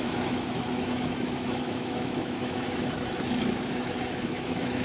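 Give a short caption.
Steady engine hum and road noise from a vehicle driving through city traffic, with auto-rickshaws, motorcycles and cars passing close by.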